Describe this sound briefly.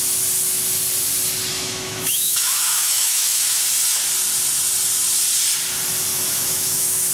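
CNC plasma cutter torch cutting steel plate: the plasma arc's loud, steady hiss.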